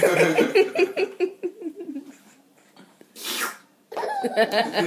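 Baby laughing in quick, chopped giggles. A short hissing burst comes about three and a half seconds in, and the giggling starts again right after it.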